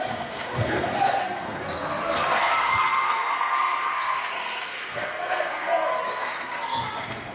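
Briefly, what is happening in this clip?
Basketball dribbled on a hardwood gym floor during live play, with scattered thuds and indistinct shouting from players and spectators, all echoing in the gym.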